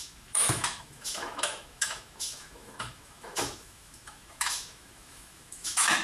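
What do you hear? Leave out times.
Hands working at an engine's wiring loom and connectors: irregular clicks, taps and rustles.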